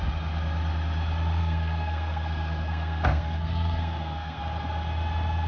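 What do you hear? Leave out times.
The 8.1-litre Vortec V8 of a GMC C4500 bucket truck running steadily, with a steady high whine from the boom's hydraulics as the boom raises the bucket.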